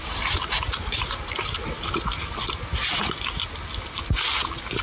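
French bulldog gnawing kernels off a hand-held corn cob: irregular crunching and chewing, with one sharp knock about four seconds in.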